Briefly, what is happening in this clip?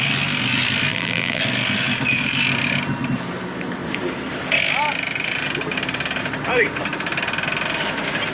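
Yamaha outboard on a center-console boat running in gear and churning up water as the boat is power-loaded onto its trailer.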